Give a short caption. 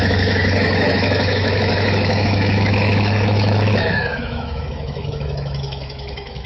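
Scania R truck with a straight-pipe exhaust.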